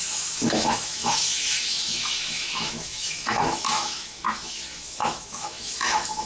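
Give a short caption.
Raw chicken pieces sizzling in a hot non-stick pan of fried onions and masala.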